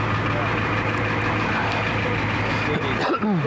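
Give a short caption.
Steady low hum of an idling ambulance engine, heard from inside the patient compartment.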